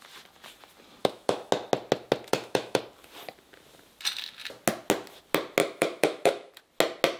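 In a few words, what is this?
hammer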